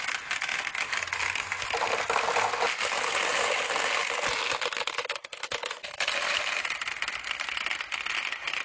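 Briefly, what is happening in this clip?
Water running and splashing down the clear plastic spiral chutes of a toy water marble run, with glass marbles clicking and rattling against the plastic as they roll.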